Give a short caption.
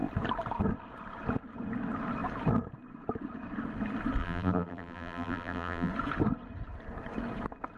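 Rough waves surging in shallow water, heard underwater and muffled, with irregular thumps and gurgles as the water sloshes around the camera.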